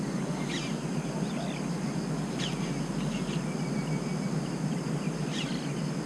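Outdoor ambience: a steady high insect drone with a few faint, short bird chirps about a half, two and a half and five and a half seconds in.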